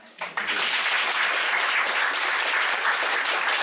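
Audience applauding, breaking out about half a second in and then going on steadily.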